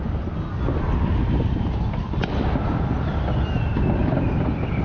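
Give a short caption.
Fireworks going off around the neighbourhood: scattered bangs and crackles, with several long whistling tones that slide down and up in pitch, over a steady low rumble.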